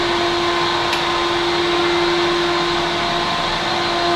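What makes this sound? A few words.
ventilation fan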